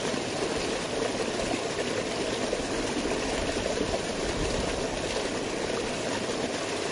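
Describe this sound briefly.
Stream water rushing and splashing over boulders in a small cascade, a steady close-up rush.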